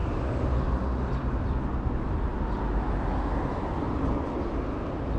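City road traffic with steady wind rumble on an action camera's microphone while cycling.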